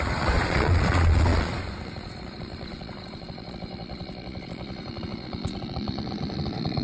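A large felled ash tree falls and crashes onto the snowy ground about a second in, with heavy thuds. Then a chainsaw idles with a steady, rapid pulsing.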